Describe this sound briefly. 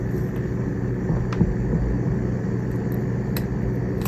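Steady low room hum with a few faint, light clicks as a hex driver tightens small screws into a carbon-fibre drone frame's top plate.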